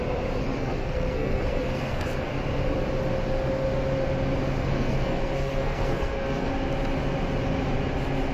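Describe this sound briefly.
Running sound of a Tobu 9000 series electric train, whose chopper-controlled traction motors give a whine that climbs slowly in pitch as the train gathers speed, over the steady rumble of wheels on rail.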